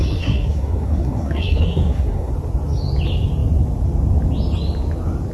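A songbird repeating a short, slurred call about every second and a half, over a steady low rumble.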